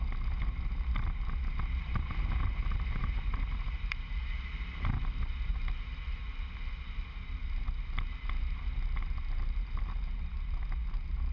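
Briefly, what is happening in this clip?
A truck driving, heard from a camera mounted on it.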